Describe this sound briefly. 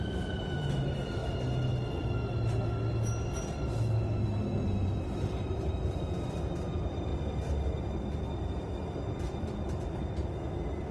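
Keikyu electric train pulling away and gathering speed.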